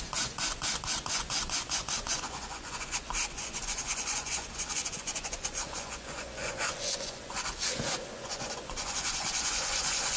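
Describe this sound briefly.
9B graphite pencil scratching and rubbing on sketchbook paper as it shades, in runs of quick back-and-forth strokes.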